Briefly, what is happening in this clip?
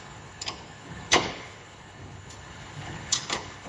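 Irregular sharp metallic clicks and knocks, about a dozen, as a hand tool works against the steel hanger plates and brackets of an elevator car-door operator.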